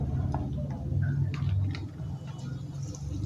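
Batter-coated bread frying in hot oil in an iron kadai: faint scattered crackles and ticks over a low steady rumble.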